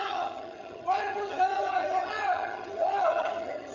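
A man's raised voice shouting in three short bursts, pitched well above ordinary talk, with a brief lull about half a second in.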